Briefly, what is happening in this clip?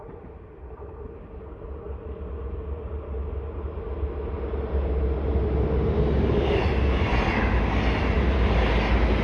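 NS Sprinter Lighttrain (SLT) four-car electric multiple unit approaching and running in along the platform.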